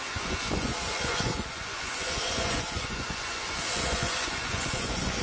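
Belt grinder running steadily while the pinned wooden handle of a knife is sanded against its abrasive belt, giving a loud, even hiss with a rough grinding undertone.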